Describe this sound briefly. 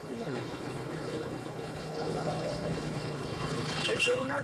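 Steady, even hum of a vehicle's motor, heard from on board while it moves.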